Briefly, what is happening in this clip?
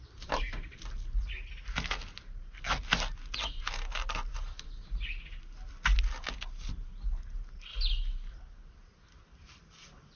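Kitchen knife chopping ripe bananas, peel and all, on a wooden plank.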